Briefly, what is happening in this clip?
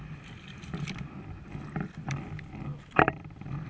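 Kayak being paddled through dense reeds: paddle strokes in the water and reeds brushing the hull, with irregular sharp knocks against the hull.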